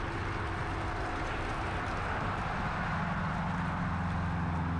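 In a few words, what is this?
siren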